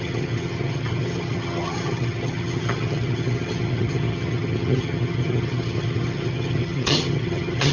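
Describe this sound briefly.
Steady low hum of a small room.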